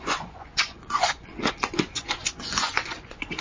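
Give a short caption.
Close-miked chewing and gnawing on beef on the bone: a dense, irregular run of mouth smacks and clicks, with a few brief sucking or crunching noises.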